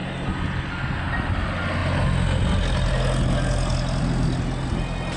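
Road traffic driving past at close range, a light truck among it, over a steady low engine hum; the passing noise is loudest about two to three and a half seconds in.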